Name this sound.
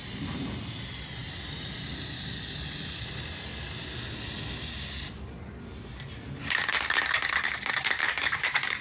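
spray can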